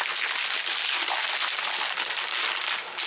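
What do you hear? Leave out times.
Plastic instant-noodle packaging crinkling and rustling as it is handled and squeezed, with sharper crackles here and there; the noodle packet and its soup sachets.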